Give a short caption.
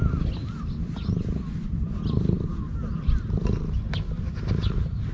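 Tabby cat purring steadily as a low, pulsing rumble, close up while being stroked, with fur rustling under the hand.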